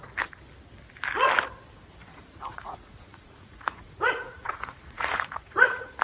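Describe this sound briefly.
A dog barking faintly: about a dozen short single barks, spaced unevenly with pauses between them.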